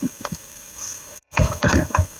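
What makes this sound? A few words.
stylus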